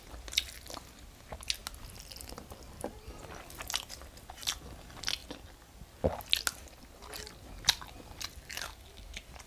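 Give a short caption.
A person chewing mouthfuls of rice and fish curry eaten by hand.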